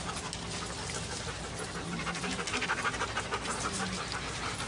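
Dog panting, a quick run of short breaths that is strongest about three seconds in.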